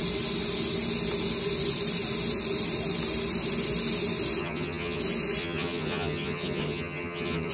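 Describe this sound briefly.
Minced pork and eggs sizzling on a large flat iron griddle.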